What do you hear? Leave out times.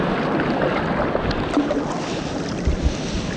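Sea water sloshing and splashing around a hand hauling a gill net's line, with wind on the microphone.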